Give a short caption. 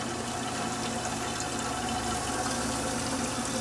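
Refrigerant boiling in the evaporator of a 1947 Kelvinator refrigerator, over the steady hum of its running compressor: a positive sign that the system is charged and cooling.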